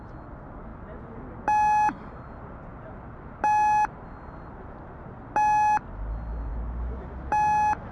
København, Denmark - Red light
Near a big road, a red light indicates to pedestrians they can cross. It's a typical sound of Copenhagen.
14 April 2019, 19:00